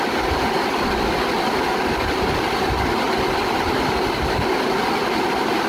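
Steady hum and hiss of a running room appliance such as a cooling unit, with irregular low rumbles underneath.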